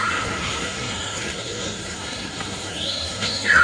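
A high, clear call that drops in pitch and then holds for under a second, heard once at the start and again near the end, with faint chirps between.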